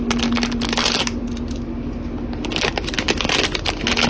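Thin plastic blind-box bag crinkling as it is crumpled and handled. It comes in two spells, with a quieter gap of about a second and a half in the middle.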